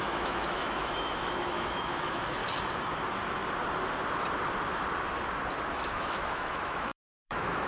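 Steady railway-station background noise with a train still faintly rumbling amid traffic and general outdoor hum. About six and a half seconds in, the sound drops out completely for half a second, then resumes unchanged.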